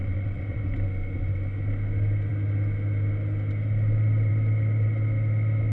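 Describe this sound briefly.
Volvo L70 wheel loader's diesel engine running steadily, heard from inside the cab.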